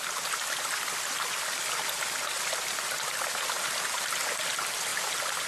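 Water cascading down a rocky waterfall: a steady splashing rush full of small droplet splashes, fading in at the start.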